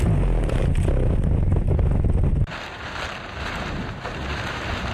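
Car noise with a heavy low rumble, then a sudden change about two and a half seconds in to the steady hiss of heavy rain and tyre spray on a wet highway, heard from inside the car.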